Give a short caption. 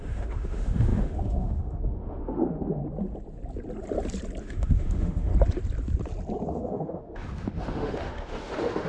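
Kayak paddle strokes splashing through lake water beside an inflatable kayak, with wind on the microphone.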